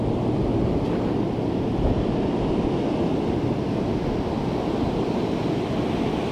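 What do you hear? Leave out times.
Pacific surf washing and breaking, with wind on the microphone.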